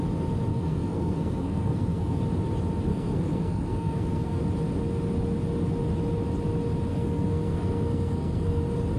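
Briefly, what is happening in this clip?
Airbus A320 airliner heard from inside the passenger cabin on the landing approach: a steady loud rumble of engines and airflow with a constant hum tone over it.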